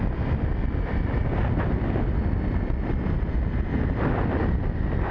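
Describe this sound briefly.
Sport motorcycle running on the road with heavy wind rushing over the rider-mounted camera microphone, a loud, steady roar of wind and engine.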